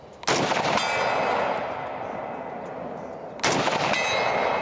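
Two shots from a Browning BAR MK3 DBM semi-automatic rifle in .308, about three seconds apart, each followed by a long metallic ringing tail that dies away slowly.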